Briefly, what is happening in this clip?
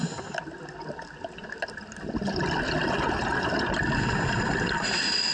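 Scuba diver breathing through a regulator underwater.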